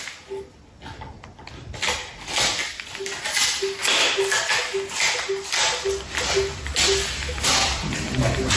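Short, identical low beeps, about two a second, from a Samsung TV's interface as keys are selected on its on-screen keyboard to type a Wi-Fi password, with light clicks in between.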